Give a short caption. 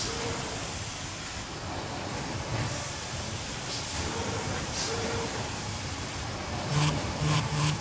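Automatic sheet-feeding and edge-alignment machine line running.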